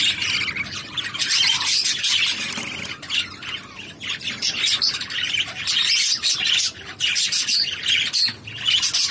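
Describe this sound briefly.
Budgerigar nestlings calling, a continuous stream of short, raspy, high-pitched chirps and squawks.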